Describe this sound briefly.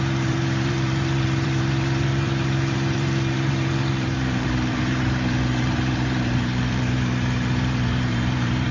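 Long-tail boat engine running steadily while the boat is under way, a constant engine note.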